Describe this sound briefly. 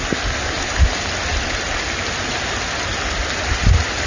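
Steady rain falling on bare ground.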